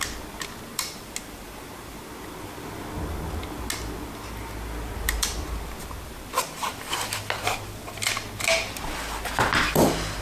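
Small mechanical clicks as the shutter speed dial of a Soligor TM 35mm SLR is pulled up and turned to set the film speed, with knocks from handling the metal camera body. The clicks come a few at a time at first, then thicker and louder over the last few seconds.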